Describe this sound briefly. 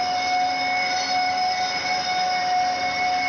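Amada H-1080 industrial band saw running, a steady high-pitched whine that holds one pitch throughout, over general machine noise.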